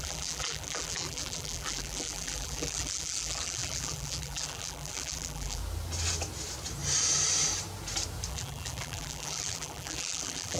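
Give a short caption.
Hand work at a workbench: scattered light clicks and taps over faint rustling.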